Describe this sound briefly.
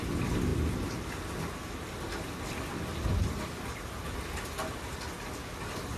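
Thunder rumbling several times over steady rain, each roll swelling and fading.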